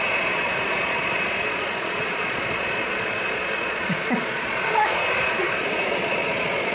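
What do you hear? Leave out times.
Handheld hair dryer running steadily, a rushing blow with a thin high whine.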